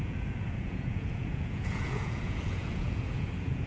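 Wind buffeting the microphone as a steady low rumble, over small waves lapping at the sandy shore. A brief rush of hiss comes about two seconds in.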